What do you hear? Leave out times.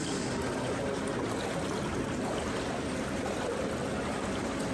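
Indoor swimming pool ambience: steady water trickling and lapping.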